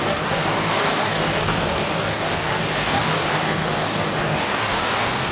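Steady rush of surf in shallow water with the even low hum of an old tractor's engine running, which fades out about three-quarters of the way through.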